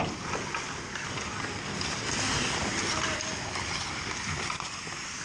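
Ice hockey play: skate blades scraping and carving the ice, with scattered sharp clacks of sticks and puck, and indistinct voices of players in the rink.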